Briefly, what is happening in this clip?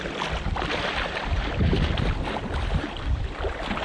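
Wind buffeting the microphone over water lapping and splashing at the surface.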